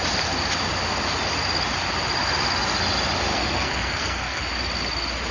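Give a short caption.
Insects trilling steadily at a high pitch over a low rumble.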